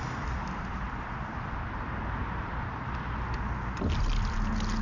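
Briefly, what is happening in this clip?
Steady noise of a boat motor running on the water, with water rushing.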